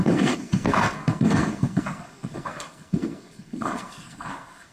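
Horse's hoofbeats thudding on the dirt footing of an indoor arena as it passes close by, then growing fainter as it moves away.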